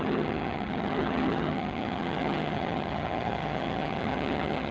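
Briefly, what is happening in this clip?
Bull HD76 backhoe loader's diesel engine running steadily under load, with a steady high whine over it, as the front bucket scoops into a pile of aggregate and lifts.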